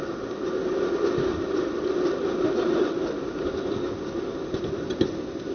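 Steady machine hum, even and unbroken, with a single sharp knock about four and a half seconds in.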